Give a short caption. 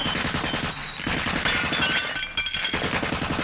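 Thompson submachine gun with a drum magazine firing long, continuous automatic bursts, with glass bottles shattering under the fire.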